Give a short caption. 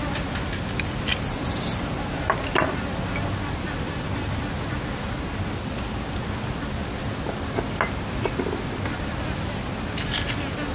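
Steady high-pitched insect chorus.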